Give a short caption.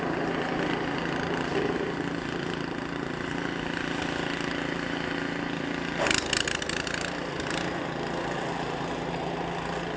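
Ram 3500 pickup truck carrying a plow blade and salt spreader, its engine running steadily as it drives slowly by.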